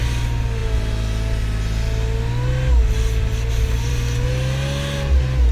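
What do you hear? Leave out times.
Mustang compact loader's diesel engine running under load, its pitch rising and falling as the loader pushes into the silage pile and backs off.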